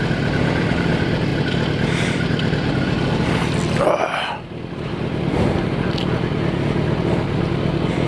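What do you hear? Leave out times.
Motorcycle engine running steadily at low speed, with a constant low hum, mixed with road and wind noise on the camera mic.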